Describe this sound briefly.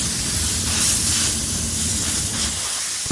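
Siphon-feed airbrush spraying paint.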